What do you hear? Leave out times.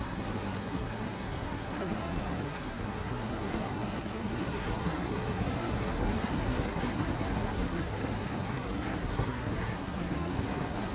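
Suzuki GSF1250 Bandit motorcycle on the move: a steady rush of wind and road noise with the engine underneath, holding an even level throughout.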